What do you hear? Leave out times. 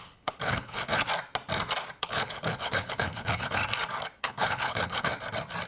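Steel blade scraping rust off the iron tang of an antique drawknife in rapid back-and-forth strokes.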